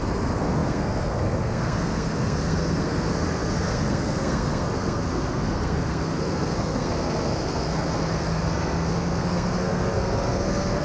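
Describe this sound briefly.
Onboard sound of a Spec Racer Ford Gen3 (SRF3) race car at speed: its engine note climbs in pitch under acceleration a few times.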